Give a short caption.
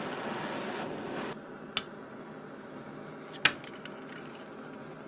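A machine clicks on and runs with a steady noise.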